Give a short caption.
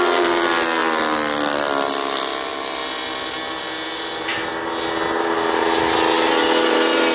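RC model airplane engine running in flight, making a pass.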